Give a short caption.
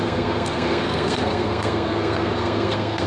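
Steady low mechanical hum, with a few sharp clicks and knocks as suitcases and bags are handled at an open car boot.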